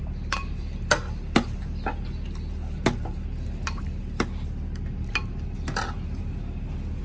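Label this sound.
ladle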